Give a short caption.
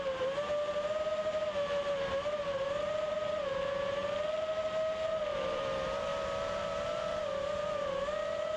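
FPV racing quadcopter's brushless motors and propellers whining continuously, the pitch dipping and rising again and again as the throttle changes.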